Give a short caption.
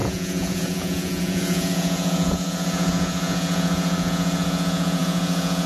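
A 15-horsepower outboard motor running steadily at speed, a constant engine drone with water rushing past the hull.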